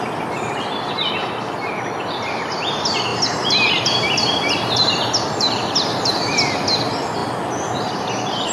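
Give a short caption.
Small songbirds singing and calling over a steady outdoor background hiss.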